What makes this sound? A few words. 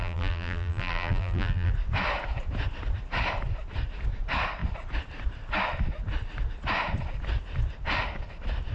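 running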